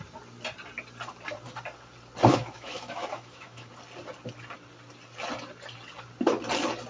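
Dishes being hand-washed in a kitchen sink: dishes and plastic containers clattering, with one sharp clack between one and a half and two and a half seconds in, and water splashing about two thirds of the way through. A faint steady hum sits underneath.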